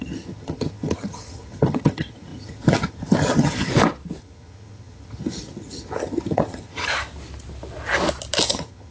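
Cardboard box being turned over and shifted in the hands: irregular rustling, scraping and light knocks of cardboard against fingers, loudest about three seconds in and again near the end.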